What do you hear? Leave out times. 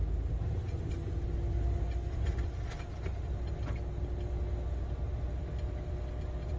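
International semi truck's MaxxForce 13 diesel engine running while driving, heard from inside the cab: a steady low rumble with a steady hum above it, and a few faint clicks.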